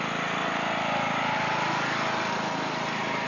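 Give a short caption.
John Deere riding lawn mower engine running under load as it tows a person on a sled.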